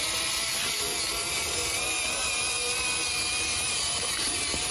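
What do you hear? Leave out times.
Electric drive motor and gears of a scale RC Willys jeep whining as it crawls slowly over rough dirt in low-speed crawling mode, the pitch wavering up and down with the load.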